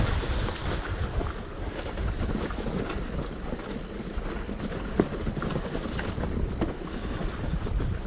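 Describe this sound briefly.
Electric mountain bike being ridden over a rough dirt trail: tyres rumbling over the ground, with frequent small rattles and knocks from the bike and wind on the microphone.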